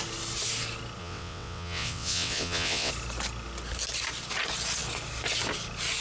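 Old paper and card sheets rustling and sliding against each other as they are handled and shuffled, quiet at first, then a run of short crisp rustles and flicks from about two seconds in.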